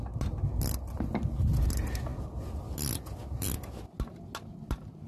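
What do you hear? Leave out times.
Hand tools working on the transfer case's mounting hardware.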